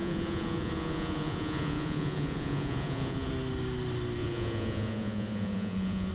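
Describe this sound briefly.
BMW superbike's inline-four with an Akrapovič exhaust under way.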